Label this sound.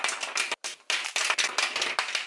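markers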